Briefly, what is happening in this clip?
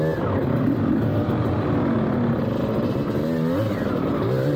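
Dirt bike engine running under riding load, its revs rising and falling again and again as the throttle is worked.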